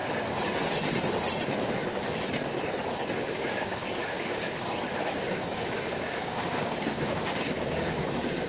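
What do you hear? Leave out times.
Indian Railways WAP-4 electric locomotive sounding its horn in three long blasts as it approaches.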